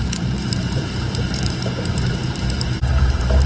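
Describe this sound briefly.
Underwater ambience picked up by a submerged camera: a steady crackle of scattered clicks over a low hum.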